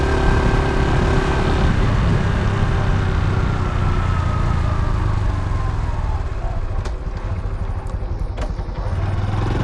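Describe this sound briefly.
Small motorcycle engine running steadily at riding speed, with a low rumble of wind on the microphone.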